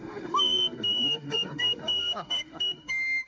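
Soprano recorder played shrilly: a quick string of about eight short notes on one high squeaky pitch, then a lower held note near the end.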